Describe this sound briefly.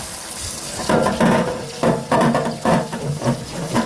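Tap water running over a wire barbecue grill rack in a stainless steel sink.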